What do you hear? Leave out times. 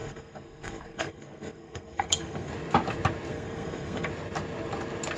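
Metal drive cage being worked into a desktop PC case among ribbon cables: scattered clicks and light metal knocks.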